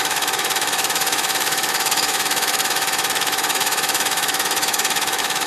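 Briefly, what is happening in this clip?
Steady mechanical whirr of an 8 mm film projector running, with a constant hum-like tone over an even clatter.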